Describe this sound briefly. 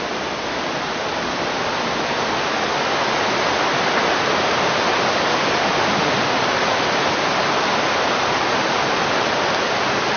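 Rain falling steadily on wet cobbled streets.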